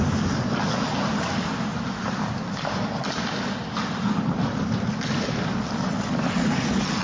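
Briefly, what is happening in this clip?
Steady rushing noise of an indoor ice hockey rink picked up by a goalie's helmet camera, with skates and the mic's own rubbing blending into a continuous hiss. A few sharp clicks and clacks, from sticks and skates on the ice, stand out now and then.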